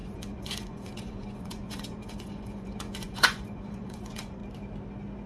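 A tarot deck shuffled by hand: a run of soft, irregular card clicks and flicks, with one sharp snap about three and a half seconds in.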